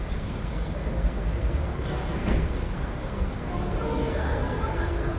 Liosion Bus Terminal, Athens, Greece - Liosion Bus Terminal 140516
The regional bus terminal on a spring Saturday morning. Binaural mics / Tascam DR40
Athina, Greece, 14 May, 10:15